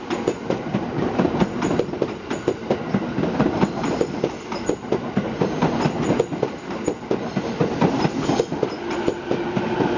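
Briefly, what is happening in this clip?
JR East E217 series electric multiple unit rolling slowly past as it pulls into a station, wheels clicking over the rail joints.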